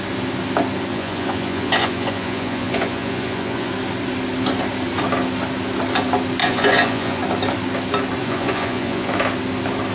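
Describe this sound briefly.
Fried mathris dropped one at a time into hot sugar syrup in a kadhai, giving scattered light taps and clinks against the pan. A steady low hum runs underneath.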